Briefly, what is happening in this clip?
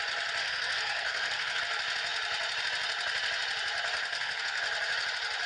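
Small engine of a homemade screw cone log splitter rigged as a self-propelled rope winch, running steadily at idle with a fast, even chatter.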